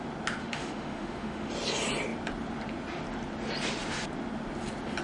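Person eating rice and chicken breast with chopsticks from a plastic container: a few light clicks of the chopsticks on the container and two short breathy puffs through the lips, over a steady low room hum.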